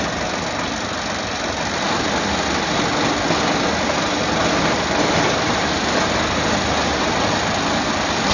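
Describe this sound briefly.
Fuji EC-201 palletizing robot and its roller conveyors running with a steady mechanical hum.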